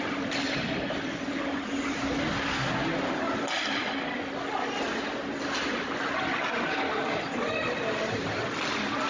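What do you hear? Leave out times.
Ice hockey game sounds in an indoor rink: a steady low hum under scattered knocks and clacks of sticks and puck, with crowd voices in the background.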